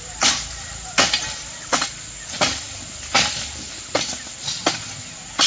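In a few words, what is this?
chopping tool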